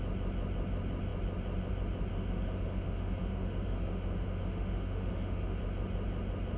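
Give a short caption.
Vehicle engine idling steadily while stopped, a low rumble heard from inside the cab.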